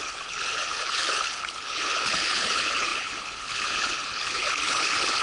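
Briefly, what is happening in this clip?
Small wind-driven waves lapping on a pebbly river shore.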